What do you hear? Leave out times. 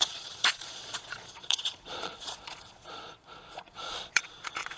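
Footsteps crunching and snapping through dry dead branches and leaf litter, with irregular sharp cracks of twigs breaking underfoot.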